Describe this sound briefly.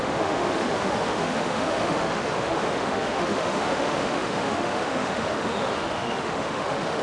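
Steady rush of a shallow river running over a gravel bed.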